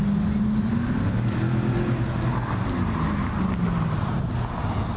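A road vehicle's engine pulling away, its pitch climbing and then dropping off near the end, over steady city traffic noise.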